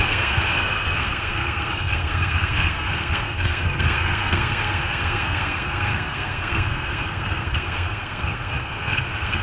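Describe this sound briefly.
Wind rushing over the microphone of a riding motorcycle, with the engine and tyre noise underneath as it runs at road speed.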